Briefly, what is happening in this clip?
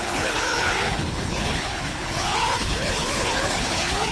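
Several radio-controlled 4x4 off-road buggies racing on a dirt track.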